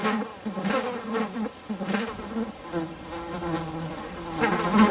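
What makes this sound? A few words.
bumblebee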